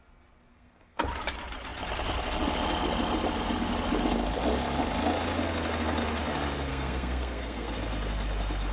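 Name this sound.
outboard motor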